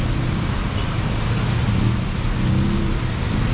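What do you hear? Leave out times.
Road traffic on a rain-wet city street.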